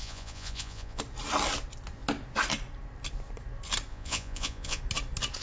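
Box-cutter blade scraped and dragged across a chainmail glove: a run of irregular light metallic clicks and short scrapes as the blade rides over the steel rings without cutting through.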